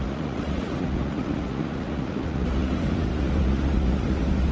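Strong surf breaking on a sandy beach, a steady rush of noise, with wind rumbling on the microphone that grows heavier about halfway through.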